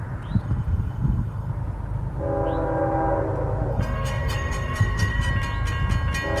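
Horn of an approaching CSX freight train led by GE Evolution-series locomotives, blowing for the grade crossing: a chord of steady tones starts about two seconds in and swells again near the end. From about three and a half seconds in, a crossing bell rings rapidly and evenly.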